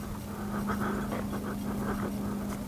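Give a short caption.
Footsteps scuffing and crunching on a dirt and gravel path, irregular and fairly quiet, over a faint steady low hum.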